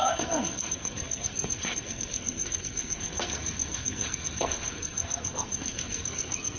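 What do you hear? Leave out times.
Crickets trilling steadily in a fast, even pulse. Over it, about six sharp knocks of a tennis ball being struck.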